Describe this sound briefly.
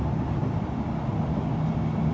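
Kawasaki C151 metro train in motion, heard from inside the car: a steady rumble of wheels on track with the traction motors' steady tones, which shift pitch a few times.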